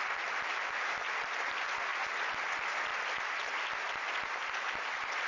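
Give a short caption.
Large audience applauding, a dense, steady clapping that holds at one level throughout.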